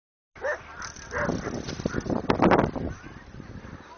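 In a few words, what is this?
dog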